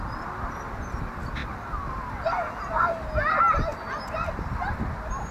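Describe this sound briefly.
Wind buffeting the microphone as a playground nest swing moves back and forth, with a few short high squeals now and then.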